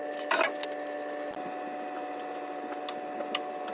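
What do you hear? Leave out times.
A Norwood LumberPro portable band sawmill's engine running steadily.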